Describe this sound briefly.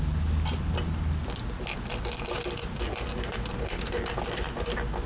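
Hand screwdriver turning small screws into a fuel-injection throttle body to mount a sensor: faint, irregular metallic clicks and ticks over a low steady hum.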